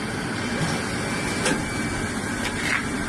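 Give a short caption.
EPE foam hot-air laminating machine running, with the steady hiss of its blower. Short knocks and clunks come at irregular intervals as the jig frames and the tray are handled and moved.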